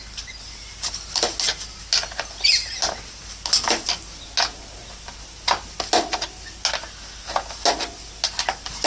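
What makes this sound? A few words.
chainsaw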